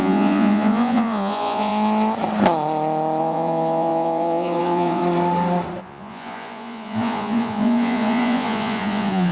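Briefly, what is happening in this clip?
Hill-climb race car engine, a Citroën Saxo's four-cylinder, driven at full throttle.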